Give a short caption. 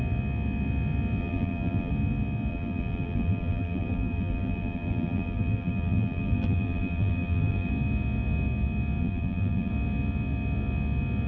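Airbus A321 cabin noise in the climb after takeoff: the jet engines and airflow make a steady, loud rush with several steady high whining tones over it.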